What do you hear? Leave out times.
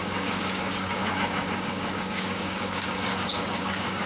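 Electric mochi pounding machine running steadily, its motor humming as the paddle kneads and pounds steamed glutinous rice into mochi.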